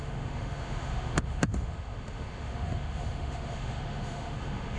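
A vehicle engine idling steadily, with two sharp clicks about one and a half seconds in and another click near the end.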